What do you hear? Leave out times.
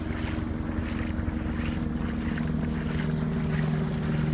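Wind on the microphone and dogs splashing as they run through shallow water.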